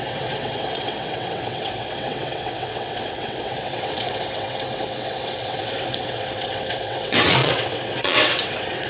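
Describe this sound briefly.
Sliced bananas frying in oil in a small electric pot, a steady sizzle throughout. Sharp clicks and knocks of a utensil against the pot come in between.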